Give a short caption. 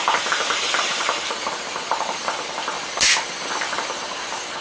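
Ronson butane jet lighter hissing as its flame is held over a glass bong bowl, with rapid small bubbling ticks as smoke is drawn through the water.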